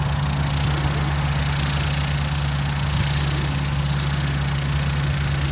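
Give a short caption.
HK36 Super Dimona motor glider's engine and propeller running steadily at higher power.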